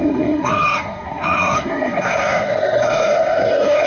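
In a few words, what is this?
skid-steer loader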